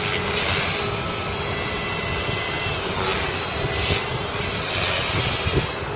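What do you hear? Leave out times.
KDS 450 flybarless RC helicopter in flight: the high whine of its electric motor and drivetrain over the rotor blade noise. The whine dips and rises in pitch several times as the helicopter manoeuvres.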